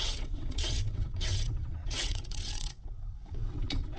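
Ratchet wrench being swung back and forth on a bolt of an engine's bellhousing: four runs of pawl clicking about two-thirds of a second apart, then a few sharper clicks near the end.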